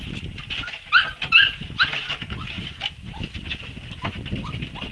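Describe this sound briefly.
Siberian husky puppies whining in high, thin squeaks.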